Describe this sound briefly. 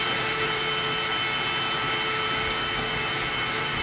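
Shop vac running steadily with a constant whine, its nozzle sucking up loose dirt and debris from around a car's fuel pump access opening.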